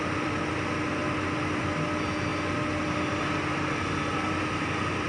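Diesel engines of heavy construction machinery running steadily, a low hum with a steady higher whine over it.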